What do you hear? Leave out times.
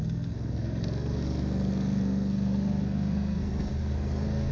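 1970 Plymouth Duster's 440 big-block V8 heard from inside the cabin while driving.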